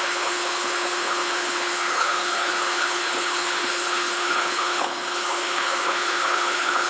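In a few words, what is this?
router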